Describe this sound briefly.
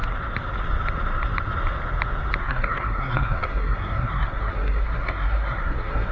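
Electric scooter riding along a paved road: low wind rumble on the microphone, a steady high whine, and scattered clicks and rattles from bumps in the road.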